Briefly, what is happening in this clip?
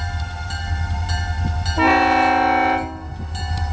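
Diesel freight locomotive's air horn sounding the grade-crossing signal.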